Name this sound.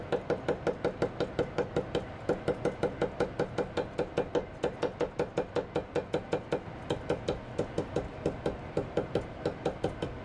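cleaver chopping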